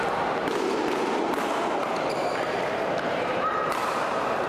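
Badminton rally: sharp racket hits on the shuttlecock about a second apart, and a shoe squeak on the court mat near the end. Underneath runs the steady chatter and noise of a busy sports hall.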